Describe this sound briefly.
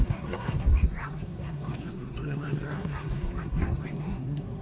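Stand-up paddle strokes and water against the board.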